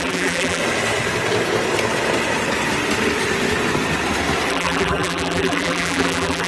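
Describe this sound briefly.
OO gauge model train running on the layout: the steady whir of its small electric motor and wheels.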